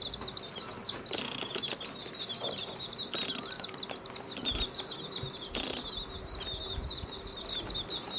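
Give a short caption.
A brood of domestic baby chicks peeping nonstop, many high short chirps overlapping each other.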